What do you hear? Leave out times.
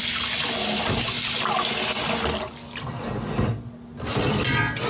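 Kitchen tap running into a pot of water as fish pieces are rinsed by hand under the stream.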